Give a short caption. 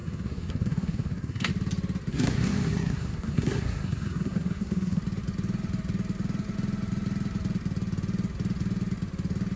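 Small single-cylinder four-stroke engine of a Honda CT70 minibike fitted with a Lifan 125 motor, on a test ride after carburetor jetting.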